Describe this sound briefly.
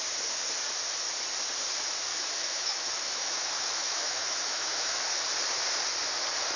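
Muddy river in flood rushing past: a steady, even rush of fast-moving water.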